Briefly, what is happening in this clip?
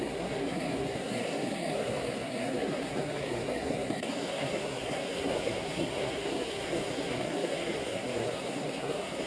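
Mountain stream rushing steadily over rocks and small cascades.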